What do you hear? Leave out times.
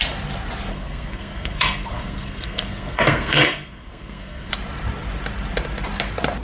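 Gift wrapping: wrapping paper rustling, crinkling and being folded, with small clicks and snaps of sticky tape pulled from a roll and pressed down.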